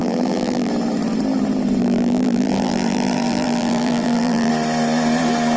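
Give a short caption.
Small petrol engine of a mini weeder (garden power tiller) running steadily while its tines churn loose soil.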